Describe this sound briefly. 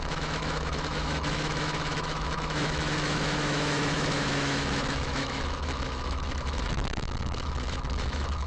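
Motorcycle running at road speed, its engine note under a loud, steady rush of wind and road noise.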